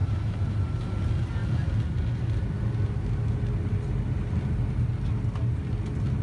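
Boeing 757-300 jet engines and airframe heard from inside the passenger cabin as the airliner rolls along the runway: a steady low rumble with a faint, even engine whine above it.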